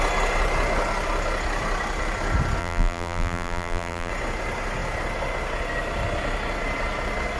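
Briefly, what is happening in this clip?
Volvo FH 540 truck's 13-litre straight-six diesel idling steadily, with a few brief louder low rumbles.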